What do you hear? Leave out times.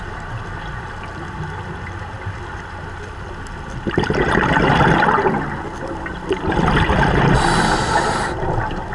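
Underwater scuba breathing through a regulator.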